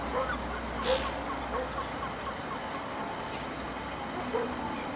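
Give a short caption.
Wild birds calling.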